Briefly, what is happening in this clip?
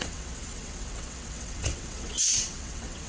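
Metal fork scraping and clicking against a plastic sushi tray while cutting into sushi.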